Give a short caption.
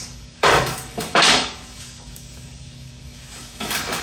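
Tools and metal parts knocking down onto a steel workbench: three sharp clanks.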